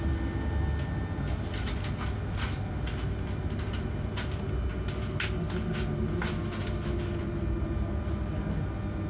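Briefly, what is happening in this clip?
Inside a Z 20500 double-deck electric commuter train running along the line: a steady low rumble with scattered sharp clicks and knocks.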